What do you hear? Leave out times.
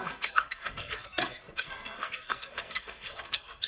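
Mukbang eating sounds: chopsticks and tableware clicking against a bowl and plate, with many small crisp clicks.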